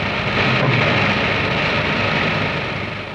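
Steady hiss of an old film soundtrack with no voice on it. There is a faint brief sound a little over half a second in, and the hiss fades away near the end.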